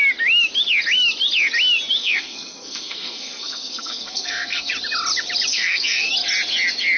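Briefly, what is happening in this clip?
Small birds chirping and twittering in chorus: many short, quick, up-and-down chirps overlapping one another.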